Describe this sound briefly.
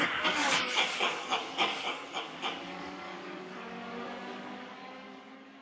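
Sports car engine at full throttle in a roll race.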